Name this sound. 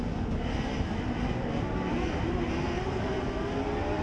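race car engine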